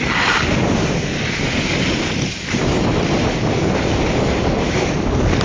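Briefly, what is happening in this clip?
Wind rushing over a moving microphone during a descent on a ski slope: a steady, loud rough noise with a few brief surges.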